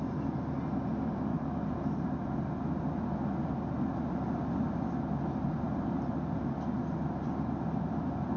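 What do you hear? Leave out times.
Steady low drone of an airplane in flight, engine and airflow noise heard inside the passenger cabin.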